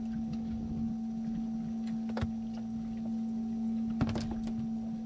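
A steady motor hum held at one pitch, with a few sharp knocks about two and a half seconds in and again around four and a half seconds in, while a handline is hauled in on a small boat.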